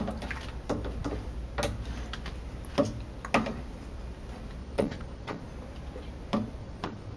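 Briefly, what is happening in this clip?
Irregular sharp clicks and knocks, single and in small clusters, as a 3/16 oz shakey head jig with a soft-plastic worm is hopped and dragged across pebbles in a glass tank.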